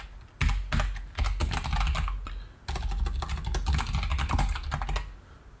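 Typing on a computer keyboard: two quick runs of keystrokes with a brief pause between them, stopping about a second before the end.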